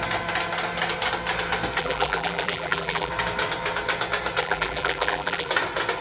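Small robot sweeper running across a carpet: a steady, quiet whir of its little motor and brushes.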